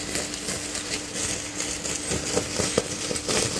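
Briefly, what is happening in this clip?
Fingernails scratching and brushing the flip sequins of a reversible sequin pouch, a fine crinkly rustle of many tiny clicks.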